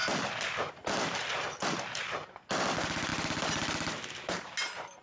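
Belt-fed Browning M1919-type machine gun firing: a few separate shots, then one rapid automatic burst lasting about a second and a half, then a couple more shots.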